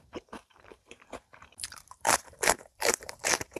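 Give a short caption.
Close-miked chewing of crispy deep-fried menbosha (shrimp toast), its thin batter crackling.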